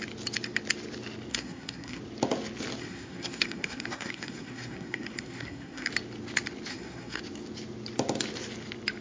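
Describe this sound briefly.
Small metal clicks and scrapes of a nipple wrench working the percussion nipples on a cap-and-ball revolver's cylinder, with nitrile gloves rubbing. A handful of louder handling knocks stand out, over a steady low hum.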